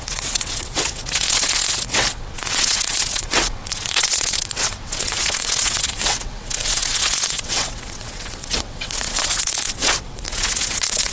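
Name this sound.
slime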